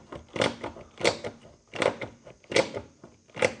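Hammer blows, about six sharp strikes in a steady rhythm, roughly one every two-thirds of a second.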